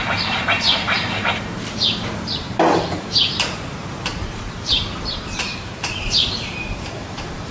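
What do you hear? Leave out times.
A small bird chirping over and over.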